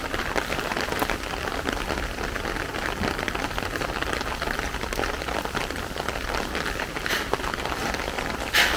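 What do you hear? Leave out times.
Steady rain falling.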